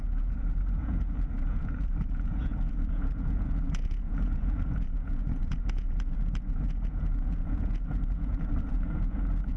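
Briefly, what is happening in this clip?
Mountain bike riding over desert dirt, heard from a camera on the bike: a steady low rumble of wind and tyre noise, with frequent sharp clicks and rattles from the bike and the rough ground.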